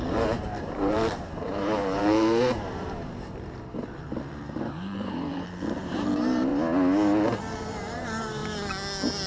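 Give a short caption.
Motocross dirt bike engine revving up and dropping back over and over as the rider accelerates, shifts and rolls off through the track's turns and straights, heard through a helmet-mounted camera with wind buffeting.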